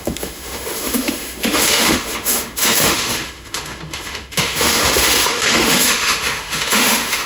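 Cardboard parcel being handled and opened: irregular rustling and scraping with scattered clicks and knocks.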